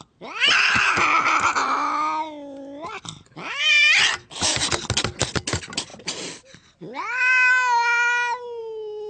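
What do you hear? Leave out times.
A long-haired cat giving long, drawn-out yowling meows, four in a row, each bending up and down in pitch. Short bursts of rough, noisy sound come between some of the calls.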